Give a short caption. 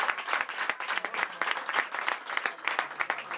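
A small crowd of spectators clapping, a dense irregular patter of many hands, with a few voices mixed in.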